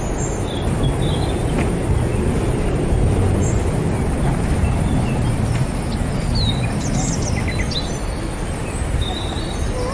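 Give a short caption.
Birds calling around a lake, with several quick runs of short repeated chirps, over a steady high-pitched insect drone and a low background hiss of open air.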